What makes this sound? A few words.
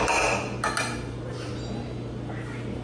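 clinks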